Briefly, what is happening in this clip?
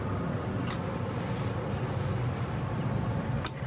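Steady hum and rush of a hawker-stall kitchen.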